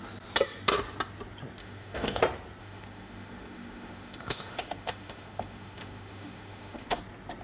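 Scattered clicks and knocks of a stainless-steel mixing bowl being set and fitted onto a stand mixer, with a brief high metallic ping near the end, over a steady low background hum.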